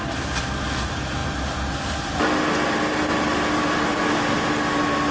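A low rumble, then an abrupt change about two and a half seconds in to a bus running along the road, heard from inside the cabin: steady engine and road noise with a steady whine over it.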